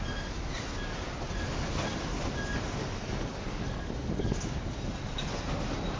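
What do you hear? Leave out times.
Empty freight cars, hoppers and boxcars, rolling past close by with a steady rumble and clatter of steel wheels on rail.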